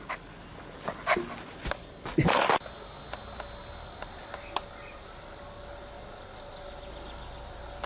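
Samoyed puppy nosing at the camera: irregular knocks and snuffling close on the microphone, the loudest a rubbing burst a little under three seconds in. After that the sound drops suddenly to a quiet, steady background with a faint hum.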